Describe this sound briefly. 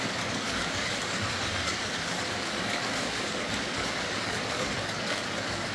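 OO gauge model freight train rolling steadily past on the layout's track: a steady rumble of many small wagon wheels on the rails, hauled by a Hornby Class 56 model diesel running under power after its motor repair.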